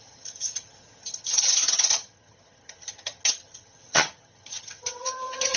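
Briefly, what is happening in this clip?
Foil wrapping paper crinkling and rustling as it is folded over a cardboard box.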